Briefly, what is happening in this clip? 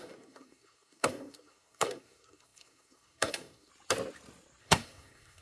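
A brief swell of splashing, pouring water.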